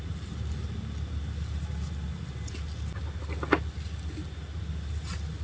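Steady low background hum, with a few faint light clicks of small plastic toy pieces being set down on a hard surface, the clearest about three and a half seconds in.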